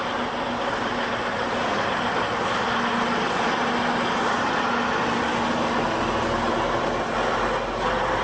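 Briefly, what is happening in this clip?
Western Star dump truck's diesel engine running steadily as the truck pulls away across gravel, with a continuous engine drone under broad road and tyre noise.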